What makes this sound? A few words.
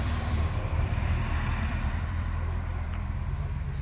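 car engine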